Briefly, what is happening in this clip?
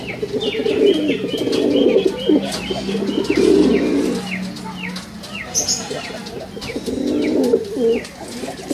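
Domestic pigeons cooing.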